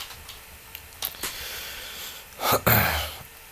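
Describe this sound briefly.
Computer keyboard typing: scattered, irregular keystroke clicks.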